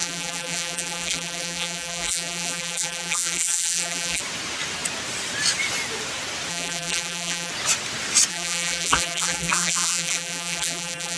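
Mostly near silence, with faint rustling and soft scratching of hands handling a crocheted doll and its yarn, and a few scattered light clicks. Two brief clusters of louder rustling come about three and a half seconds in and around nine and a half seconds in.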